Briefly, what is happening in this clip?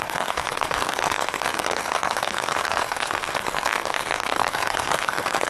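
Steady, gentle rain falling: a soft, even hiss made of a dense patter of individual drops.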